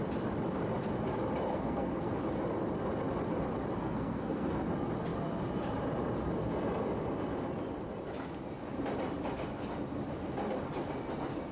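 Running noise of an electric commuter train heard from inside the passenger car: a steady rumble of the wheels on the rails, with a few sharp clicks as they pass over rail joints.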